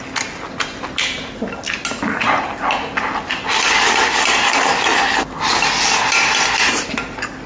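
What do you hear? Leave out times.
Bamboo chopsticks repeatedly clicking and scraping against a stainless steel bowl while rice is shoveled into the mouth and chewed, in several bursts of eating.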